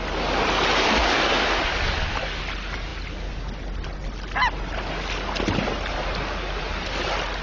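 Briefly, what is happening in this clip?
Sea surf surging and washing against an ice floe in three swells, with a few short honking penguin calls in between.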